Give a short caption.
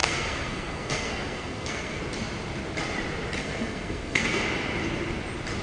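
Badminton rally in a gym.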